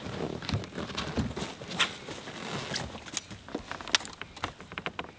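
Irregular knocks, clicks and rustles of people moving about and handling gear on the deck of a small fishing boat.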